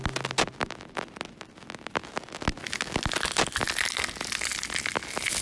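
A low held drone fades out about half a second in. Scattered sharp clicks and crackles follow, thickening into a steady hissing crackle, like old record or tape noise, from about two and a half seconds in.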